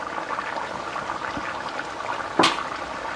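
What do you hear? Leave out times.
Pot of rooster-bone soup with ground masala bubbling at the boil, a faint crackle of bubbles with three sharp pops.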